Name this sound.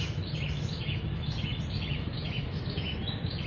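bird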